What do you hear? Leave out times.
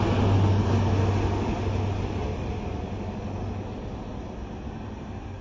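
Great Western Railway HST (Class 43 diesel power cars with Mark 3 coaches) passing through a station at speed.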